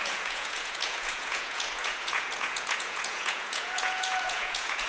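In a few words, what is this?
applause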